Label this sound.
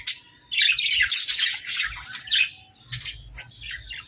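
budgerigar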